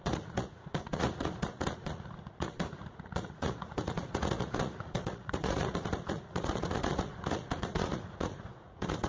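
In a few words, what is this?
fireworks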